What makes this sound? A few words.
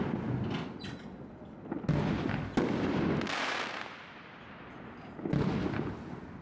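firework cake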